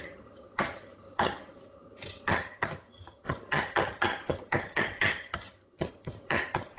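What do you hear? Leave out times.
Kitchen knife chopping soft boiled beef tongue on a wooden cutting board: quick runs of sharp knocks of the blade on the board, with short pauses between runs.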